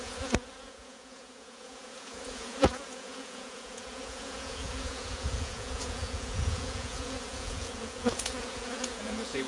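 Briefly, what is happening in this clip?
Honey bees from an opened hive buzzing, a steady hum of many bees in flight around the beekeeper.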